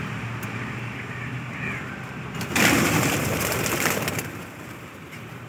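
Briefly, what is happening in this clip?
Small cage birds (budgerigars and finches) calling and chirping in an aviary.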